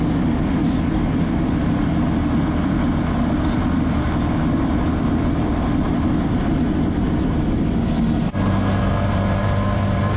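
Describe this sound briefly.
Motorcycle engine running on the road under a steady rush of noise.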